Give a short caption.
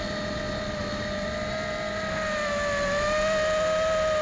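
Martian II racing quadcopter's motors and propellers whining steadily in flight, heard up close from on board. The pitch wavers slightly up and down throughout.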